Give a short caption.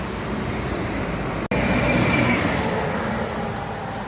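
City bus diesel engines running and pulling away amid street traffic.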